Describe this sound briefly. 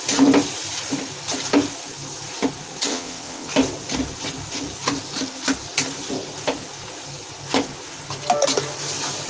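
Wooden spatula scraping and knocking irregularly against an aluminium kadhai as khoya is stirred into hot ghee-roasted wheat flour, with a faint steady sizzle from the still-hot mixture underneath.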